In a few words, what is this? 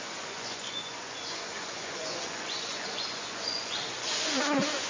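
flying insect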